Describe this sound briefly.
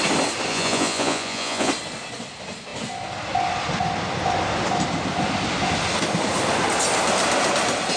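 Freight train wagons rolling past at speed, their wheels clattering over the rail joints in a fast, steady clickety-clack.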